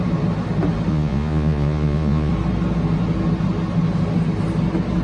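Steady low hum with a faint hiss throughout: background room noise, with no distinct event.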